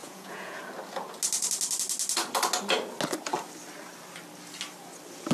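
Gas range's electric spark igniter clicking rapidly, about twelve clicks a second, in a run of about a second near one and a half seconds in and again starting near the end as the burner is lit. A few separate knocks come in between.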